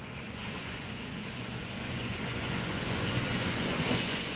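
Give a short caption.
John Deere 6530 tractor's diesel engine running as it drives past with a front snow plough, the blade pushing snow with a steady rushing hiss.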